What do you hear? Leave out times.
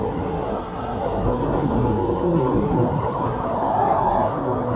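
Wind from a paraglider's flight rushing over a pole-mounted camera's microphone.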